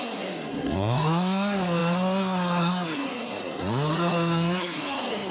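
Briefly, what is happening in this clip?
Two-stroke chainsaw cutting through logs.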